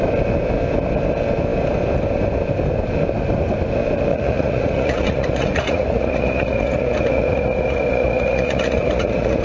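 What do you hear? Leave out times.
Off-road race vehicle's engine running steadily at speed, heard from inside the cockpit.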